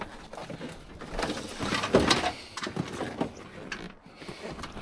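Rummaging by hand through a bin of electrical scrap: plastic fittings, cables and a cardboard box being shifted, with a run of knocks, clicks and scraping.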